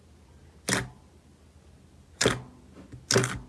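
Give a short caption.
Hands squishing and poking slime, making sharp clicking pops as the slime is pressed.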